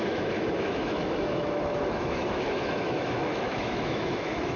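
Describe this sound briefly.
Passenger coaches of an express train rolling past at speed: a steady, loud rushing rumble of wheels on rail, with a few faint, short, squealing tones from the wheels here and there.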